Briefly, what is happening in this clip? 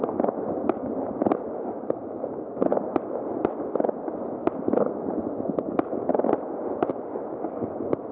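Fireworks and firecrackers going off all around at once: many distant bangs merge into a steady din, with frequent sharp cracks standing out throughout.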